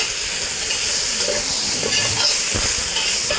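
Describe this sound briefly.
Diced onion sizzling steadily in hot oil in a cast-iron camp oven over campfire coals, with a spoon stirring and scraping through it in small clicks.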